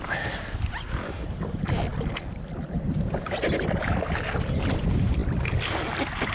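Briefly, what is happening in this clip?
Wind buffeting the microphone and water lapping against a jet ski's hull, with a few irregular knocks and splashes.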